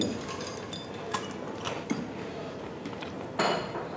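Chopsticks clinking against small porcelain dishes as food is picked up: a few light clicks, with two louder clinks, one right at the start and one near the end.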